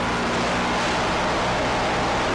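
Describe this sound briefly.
Sport quad (ATV) engine running low and steady.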